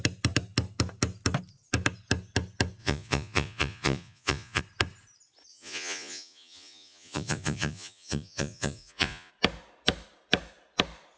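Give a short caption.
Hand saw cutting wood.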